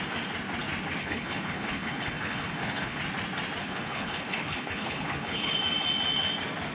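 A steady engine running, with a short high-pitched tone about five and a half seconds in.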